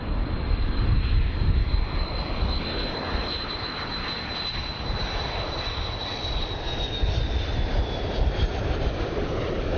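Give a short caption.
Boeing 727 tri-jet on landing approach, its three rear-mounted Pratt & Whitney JT8D engines making a steady jet noise over a deep rumble. A thin high whine holds.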